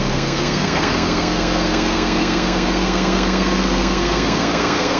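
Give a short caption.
Twin-turbocharged Jaguar V12 engine idling steadily under Megasquirt engine management, its ignition timing newly corrected.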